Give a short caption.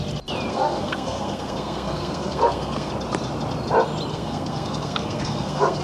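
Small birds chirping over and over, over a steady low hum.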